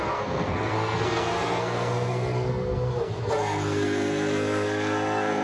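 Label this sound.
car exhaust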